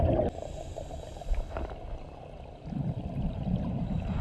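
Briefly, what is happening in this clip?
Scuba diver breathing through a regulator underwater. Each breath is a short hiss on the inhale.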